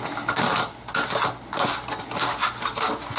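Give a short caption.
Plastic spray bottle and its white trigger-sprayer top being handled and fitted together: a run of irregular light clicks and taps.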